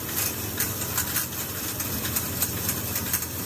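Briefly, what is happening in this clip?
Manual chain hoist being worked by hand, its steel chain links clinking and rattling in irregular small clicks as it holds a heavy truck axle differential housing.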